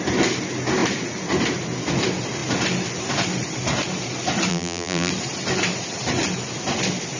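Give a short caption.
Kraft paper bubble mailer making machine running: a steady mechanical clatter and whir of rollers and paper feed, with a fast, even repeating beat from its working cycle.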